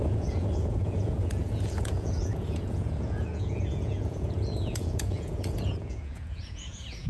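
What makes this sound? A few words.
pouring water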